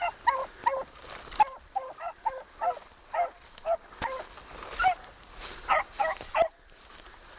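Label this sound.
dog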